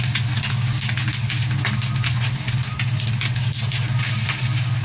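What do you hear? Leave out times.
Pork belly pieces sizzling in a hot nonstick wok as a spatula stirs and scrapes them, with frequent sharp pops and clicks over a steady hiss. A steady low hum runs underneath.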